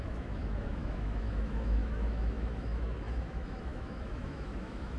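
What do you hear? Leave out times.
Outdoor city street ambience: road traffic going by.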